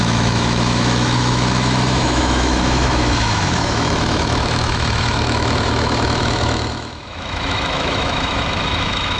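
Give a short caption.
Cummins 4BT 3.9-litre turbo-diesel four-cylinder pulling the truck along the road.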